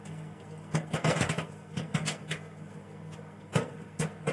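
Microwave popcorn popping inside a running microwave oven: irregular sharp pops, a quick cluster of them about a second in and a few more near the end, over the oven's steady low hum.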